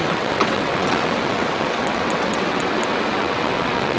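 Steady railway-station background noise, a soft even hiss, with two sharp clicks in the first second and a few faint high ticks a little later.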